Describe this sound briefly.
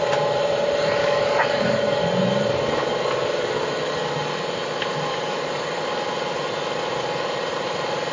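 Steady mechanical hum at one unchanging pitch, like an engine or machine running, with a few faint clicks.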